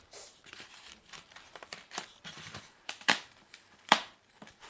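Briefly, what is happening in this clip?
Cardboard box and polystyrene foam packing being handled as a TV is worked out of its carton: scraping and rubbing noise, broken by a few sharp knocks.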